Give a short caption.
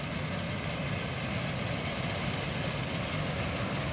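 Balkar 654 combine harvester running under load while cutting standing rice: a loud, steady engine and machinery noise.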